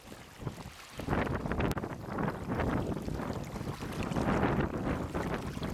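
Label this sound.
wind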